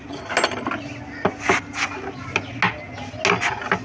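Small, sharp metal clicks and clinks, about nine, spaced irregularly, as a steel sewing machine feed dog with its screws is handled and set down into place in the machine bed.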